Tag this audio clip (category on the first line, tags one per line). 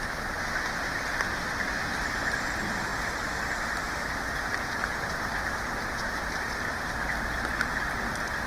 Soundscapes > Nature
nature
phenological-recording